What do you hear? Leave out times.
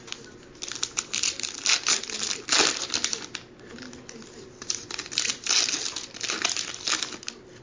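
Foil trading-card packs crinkling as they are handled, pulled from a box and stacked, with packs being torn open. The crackling comes in irregular clusters.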